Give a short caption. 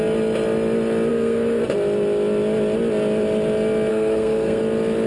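Mini Cooper race car engine heard from inside the stripped-out cabin at racing speed.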